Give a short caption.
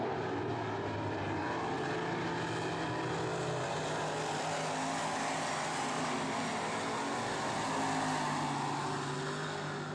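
Several dirt-track race car engines running hard together as the pack laps the oval.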